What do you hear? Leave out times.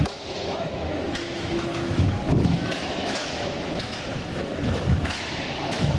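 Irregular knocks and thumps of inline roller hockey play, from sticks, puck, skates and rink boards, in a large echoing sports hall.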